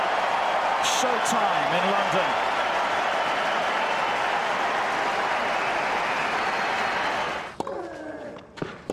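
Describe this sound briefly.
Tennis rally on an indoor hard court.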